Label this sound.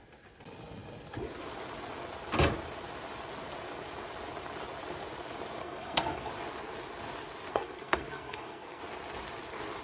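frying pan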